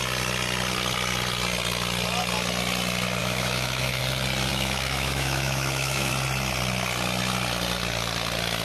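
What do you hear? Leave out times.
Diesel tractor engine running steadily under load, hauling a loaded trolley.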